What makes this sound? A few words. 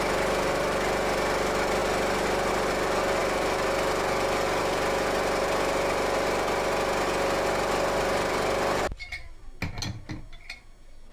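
water pump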